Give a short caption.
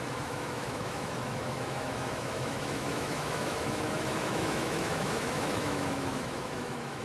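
BMW E46 M3's S54 straight-six at full throttle in third gear, revving up to about 6,500 rpm. It falls away as the car comes off the throttle for the next corner.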